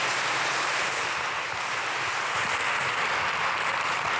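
Audience applauding steadily, a dense even clapping without voices.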